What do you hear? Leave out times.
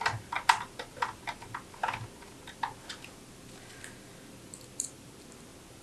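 Irregular small metal clicks and taps from a hand screwdriver and screws being fitted into the metal brackets of graphics cards in a GPU chassis drawer.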